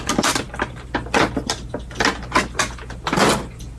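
Plastic clicks and taps as HeroClix miniature figures and their clear plastic tray are handled: about a dozen irregular clicks, the loudest about half a second in.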